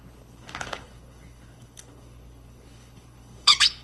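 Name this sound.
squeaky toy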